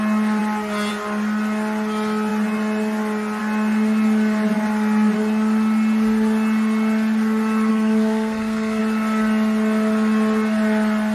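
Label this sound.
orbital sander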